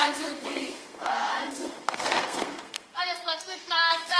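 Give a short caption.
A large group of children singing and chanting together in short phrases, high sung lines alternating with spoken-sounding passages.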